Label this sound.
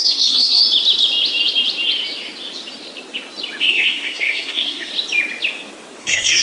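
birds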